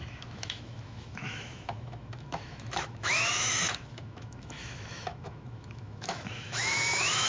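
Cordless drill-driver backing screws out of a Dyson DC17's plastic handle in two short runs, its whine rising as it spins up. The second run is longer and its pitch climbs in two steps. Light clicks and knocks of handling come between the runs.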